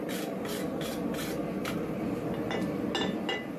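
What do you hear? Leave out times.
Blacksmith's hammer striking red-hot steel on an anvil, drawing out a taper.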